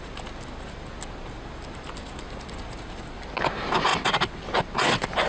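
About seven quick, sharp scraping strokes of a striker down a ferro rod, starting about three seconds in, the loudest one near the end, throwing sparks at a curl of bark tinder to light a fire.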